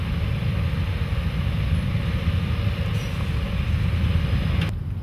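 A row of cruiser-style police motorcycles idling together, a steady dense low rumble of many engines. Near the end the higher part of the sound drops away abruptly.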